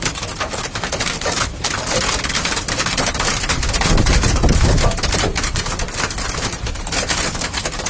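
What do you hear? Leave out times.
Hailstorm.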